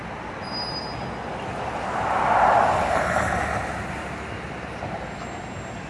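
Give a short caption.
Street traffic noise.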